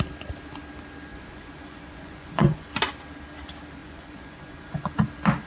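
Plastic clicks and knocks from handling a Floureon jump starter power bank as its charging plug is pulled and its on/off switch is pressed with a pen tip. Several soft clicks, with a louder knock about two and a half seconds in and the loudest near the end.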